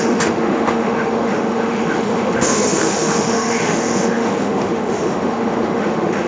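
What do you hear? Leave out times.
City bus interior.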